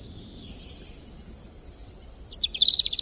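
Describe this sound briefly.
Birds singing over a faint low background rumble: a run of evenly repeated high chirps.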